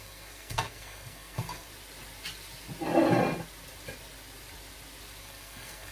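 Potato-coated scotch eggs deep-frying in oil with a steady sizzle. A metal spatula and tongs click against the pan a few times, and there is one louder, brief scraping burst about three seconds in.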